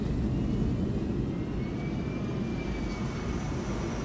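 Steady rushing noise of a jet airliner in flight, heard from inside the passenger cabin, with faint whining tones in the background.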